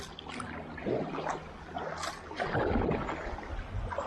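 Kayak paddle strokes splashing irregularly in fast-flowing river water, with the water gurgling and rushing past the hull; the loudest splash comes about three seconds in.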